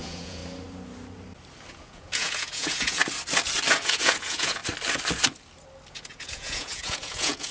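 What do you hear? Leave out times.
Paper sacks of dry concrete mix being handled and the dry mix poured into a plastic tub: a series of crinkling, rustling and hissing bursts.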